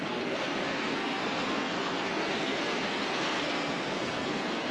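Ocean surf washing up the beach: a steady rush of breaking waves and foam.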